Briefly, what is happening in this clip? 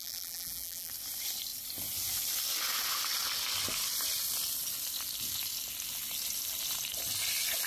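A slab of pork ribs with belly skin sizzling in hot fat in a wide metal pan, a steady frying hiss.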